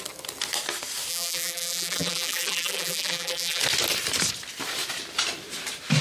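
Clear plastic shrink-wrap being torn and peeled off a sealed iPhone box, crinkling and crackling. There is a dull knock about two-thirds of the way in and another near the end as the box is handled.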